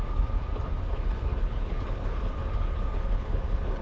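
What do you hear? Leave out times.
Heavy diesel snow-removal machinery working steadily, the engine sound low and constant with a steady whine above it.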